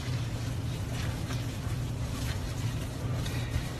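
A spoon stirring and working a stiff oat-flour dough in a ceramic mixing bowl: faint, dull scrapes and knocks as the thick dough is turned, over a steady low hum.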